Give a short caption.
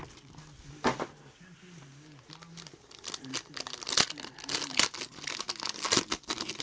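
Plastic shrink-wrap and a foil trading-card pack crinkling and tearing as a sealed card box and its pack are opened by hand.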